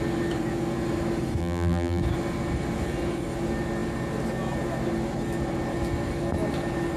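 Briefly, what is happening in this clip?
Heavy construction machinery running steadily, a constant drone with a steady hum over low rumble.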